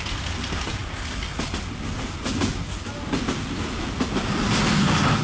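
Passenger train running at speed: a steady rumble and rush with the wheels clacking over the rail joints, growing louder near the end.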